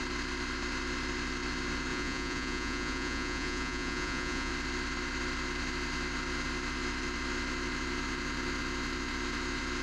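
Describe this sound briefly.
Miniscribe 3425 20 MB MFM hard drive seeking under a benchmark: its stepper-motor head actuator chatters with rapid irregular ticks over the loud, steady spindle hum during random seeks.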